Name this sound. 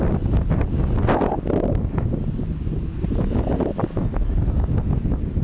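wind noise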